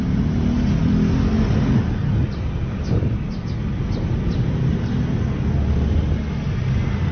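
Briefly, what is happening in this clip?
Steady rumble of wind on the microphone and street traffic while riding through city traffic.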